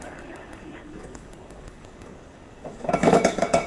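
Chopped garlic sizzling faintly in oil in a nonstick wok on a gas burner, then, about three seconds in, a short louder burst of crackling and scraping as a spatula stirs it in the pan.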